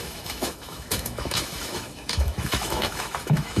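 Footsteps on loose wooden floor planks: a few irregular knocks and scuffs, uneven in loudness.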